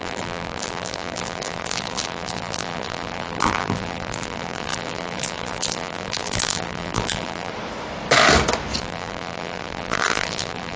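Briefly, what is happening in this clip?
Irregular light clicks and taps of small plastic and metal RC car parts and hand tools being handled, screwed and set down on a cutting mat while a 1/28 RC car chassis is taken apart.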